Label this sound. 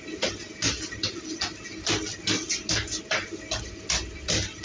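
dough handling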